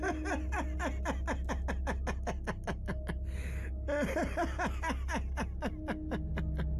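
A man laughing at length in a rapid run of 'ha-ha' bursts, about four a second, each falling in pitch. The laugh breaks off about three seconds in and starts again with a second run. A steady low drone lies underneath.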